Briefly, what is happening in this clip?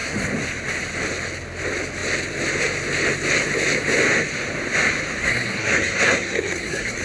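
Fire hose nozzle spraying water onto a burning car, a steady rushing hiss that swells and eases, with the water turning to steam on the fire.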